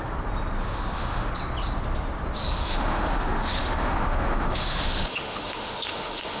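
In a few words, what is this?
birds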